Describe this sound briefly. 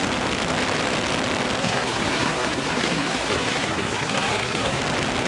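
Electric motor and propeller of an Easy Glider Pro RC plane running steadily in flight, heard through the onboard camera's microphone together with a steady rush of air noise.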